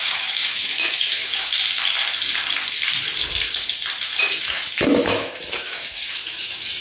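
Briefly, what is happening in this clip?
Whole small brinjals sizzling in hot oil in a kadai, stirred with a wooden spatula.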